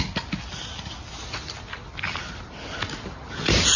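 A few faint ticks and rustles, then a single sharp, loud impact near the end, likely something thrown or swung striking a target.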